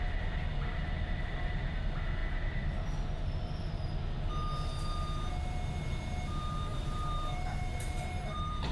Banqiao Station, Banqiao District, New Taipei City - In MRT station platform
In MRT station platform